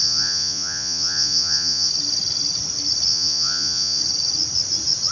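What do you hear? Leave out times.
A steady, high-pitched pulsing chorus of insects throughout.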